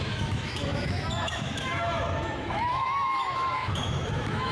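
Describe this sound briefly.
A basketball being dribbled on a hardwood gym floor, the bounces echoing in a large hall, with indistinct voices of players and spectators.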